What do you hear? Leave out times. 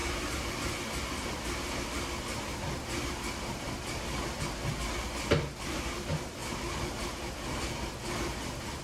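A 2008 Ford Explorer's 4.0-litre SOHC V6 starting and running.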